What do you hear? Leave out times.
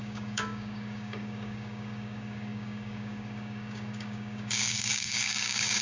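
Stick (arc) welder burning 7014 electrodes on steel.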